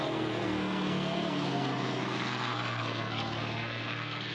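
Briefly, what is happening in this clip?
Drag-racing cars' engines at full throttle accelerating down the strip. After a sudden brief dip, engines rev up at the starting line and launch, the pitch climbing steeply and dropping back at each gear shift.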